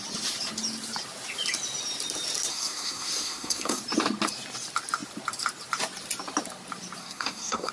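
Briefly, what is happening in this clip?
Scattered light clicks and taps of a ring spanner and small steel parts being fitted to an engine's aluminium crankcase.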